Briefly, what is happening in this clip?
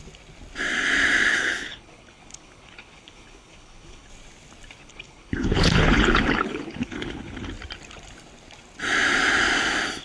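Scuba diver breathing through a regulator underwater, slow and even: a short hissing inhale through the demand valve.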